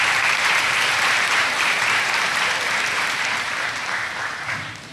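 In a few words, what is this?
audience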